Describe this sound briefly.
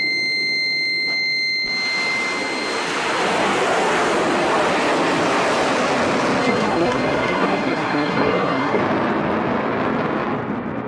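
Roar of a ship-launched missile's rocket motor.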